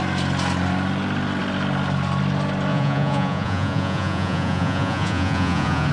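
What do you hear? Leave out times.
Kioti CK2610 compact tractor's three-cylinder diesel engine running steadily as the tractor drives with its front loader. A higher whine sits over the engine note, and there are a few sharp knocks.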